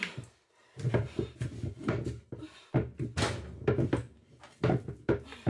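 Wooden pestle pounding and working pounded yam in a wooden mortar: repeated irregular dull thumps, several a second, as the soft, near-finished yam dough is worked to take up the added water.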